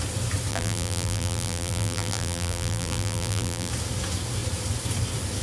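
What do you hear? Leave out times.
Tilapia fillets frying in oil in a hot pan, a steady sizzle.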